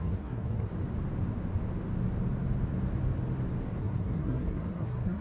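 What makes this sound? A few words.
city ambience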